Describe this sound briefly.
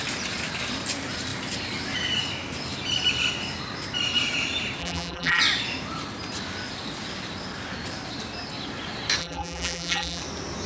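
Birds calling outdoors.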